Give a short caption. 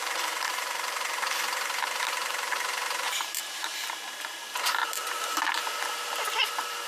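Screwdriver backing screws out of a Makita XDT15 impact driver's plastic housing and the housing being handled.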